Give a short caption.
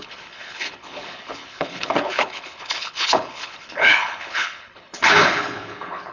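Old car battery being worked loose and lifted out of a pickup truck's battery tray: its plastic case scrapes and knocks against the tray and engine-bay parts. There are scattered knocks and scrapes.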